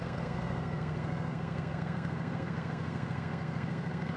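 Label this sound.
motorcycle engine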